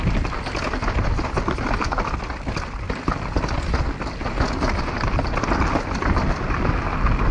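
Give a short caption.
Downhill mountain bike riding fast downhill: knobby tyres crunching over gravel and rocks, with constant rattling and clicking from the bike and heavy wind rumble on the microphone.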